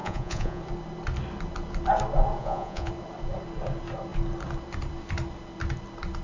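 Typing on a computer keyboard: a run of irregular keystroke clicks over a faint steady hum.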